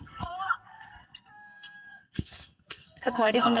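A rooster crowing in the first half, followed by people talking near the end.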